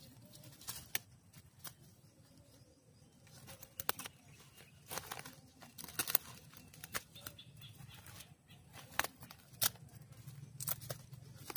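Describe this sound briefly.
Irregular crackling and rustling of dry leaf litter and napier grass as a person walks through the grass and pushes into it, with scattered sharp snaps.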